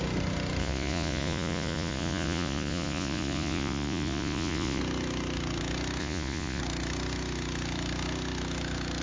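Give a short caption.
Pump engine running steadily at a constant speed, driving water to the fire hoses, over a dense hiss of hose spray and burning.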